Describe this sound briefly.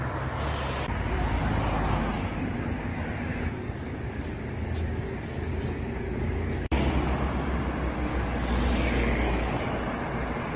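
Road traffic: a steady stream of cars passing on a street, a low rumble of engines and tyre noise that swells and fades several times as vehicles go by.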